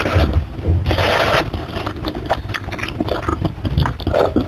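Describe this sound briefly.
Close-miked eating: a chicken foot being bitten, sucked and chewed, with wet mouth sounds and irregular crunches of cartilage.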